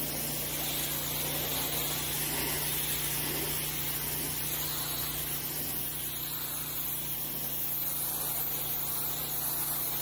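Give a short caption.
Pressure washer running with a steady hum while its wand jet hisses against a concrete step. The jet blasts the surface continuously.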